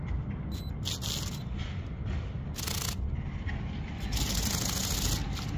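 Bionic Bird X-Fly ornithopter's flapping wings buzzing and scraping against asphalt in three short bursts, the last about a second long, as it fails to lift off; the owner suspects a weak battery. A steady low rumble runs underneath.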